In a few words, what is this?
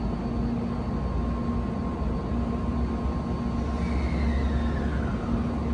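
train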